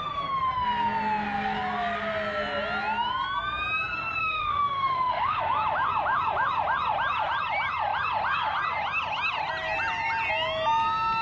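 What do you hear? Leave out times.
Several fire truck sirens sounding at once.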